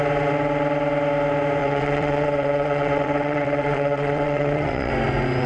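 A drone's motors and propellers running with a steady, high-pitched whine, the pitch dipping and rising again about four and a half seconds in as the aircraft changes speed.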